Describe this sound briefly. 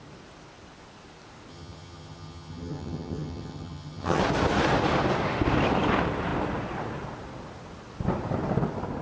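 Thunder over a steady hiss of rain: a low rumble builds.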